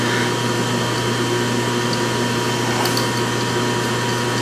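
Steady machine hum with a thin, constant high tone, and a few faint light ticks about three seconds in and near the end as a small screw is turned by hand into a freshly tapped hole.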